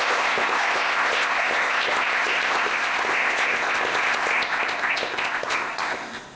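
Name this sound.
applause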